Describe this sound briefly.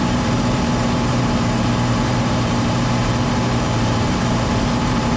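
Small airplane's engine and propeller droning steadily, heard from inside the cockpit.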